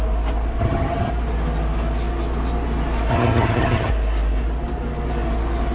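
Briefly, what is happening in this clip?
Kubota tractor's diesel engine running steadily, heard from inside the cab.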